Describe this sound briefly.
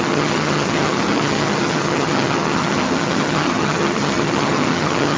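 Fast-flowing mountain river rushing over rapids: a steady, unbroken rush of water.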